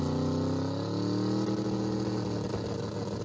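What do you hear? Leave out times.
Twin-turbo big-block V8 of a 1955 Chevrolet drag car, loud on the starting line, its revs sweeping up and held high.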